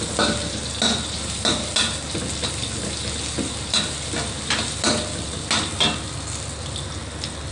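Metal spatula clanking and scraping against a wok while sliced shallots are stir-fried in oil, over a steady sizzle. About a dozen irregular strokes, some ringing briefly, stop about six seconds in, leaving only the sizzle.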